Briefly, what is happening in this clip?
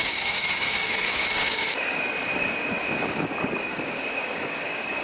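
Ilyushin Il-76T's four Soloviev D-30KP turbofans whining steadily as the freighter taxis close past and away, with several piercing steady tones over the jet roar.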